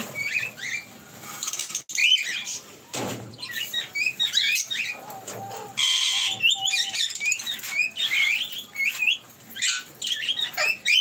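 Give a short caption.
Lovebirds chattering in rapid, high, chirping calls, with wing flaps as birds fly to and from the perch.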